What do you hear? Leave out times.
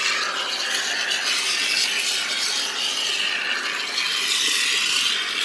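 Plastic wrapping on a battery rubbing and rustling against spray foam and a plastic bin as the battery is pressed down into the foam.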